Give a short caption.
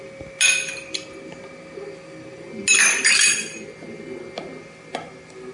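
Steel spoon clinking against an enamel pot.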